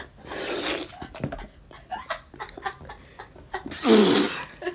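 Girls breathing hard and laughing under their breath after tasting a bad jelly bean, with a sudden loud breathy burst about four seconds in.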